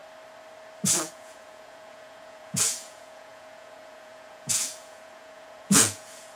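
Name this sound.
human breathing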